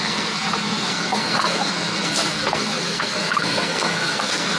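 Scattered light taps and small splashes from a baby macaque's hands and feet moving in a shallow basin of water, about eight short clicks over a steady hiss.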